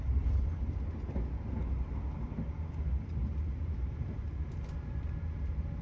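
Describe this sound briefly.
Argo Lawu passenger train running along the line, heard from inside the carriage: a steady low rumble of wheels on rail, with a few faint clicks.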